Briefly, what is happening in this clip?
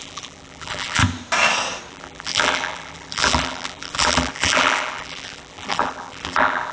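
Knife chopping on a wooden cutting board in separate, unevenly spaced strokes.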